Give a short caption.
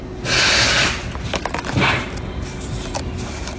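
Excess 3D puff embroidery foam being torn away by hand from around the stitching on a cap.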